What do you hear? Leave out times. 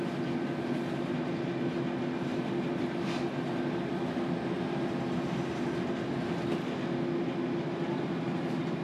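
Scania K280UB bus heard from inside while under way: its rear-mounted 9-litre five-cylinder turbo diesel (Scania DC9) and ZF Ecomat six-speed automatic give a steady drone with a humming whine.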